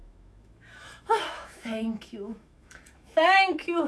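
A woman's voice: a breathy gasp about a second in, then short spoken phrases, loudest near the end.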